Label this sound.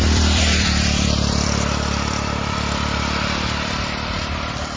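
motorcycle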